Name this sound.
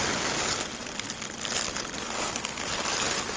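plastic bag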